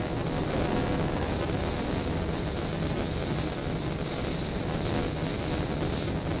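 Steady running noise of a moving NS SGMm Sprinter electric multiple unit, heard from inside the carriage.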